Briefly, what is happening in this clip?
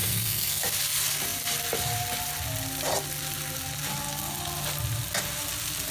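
Glass noodles with dried shrimp and vegetables sizzling as they are stir-fried in an aluminium wok, with a metal spatula scraping and clacking against the pan at irregular moments.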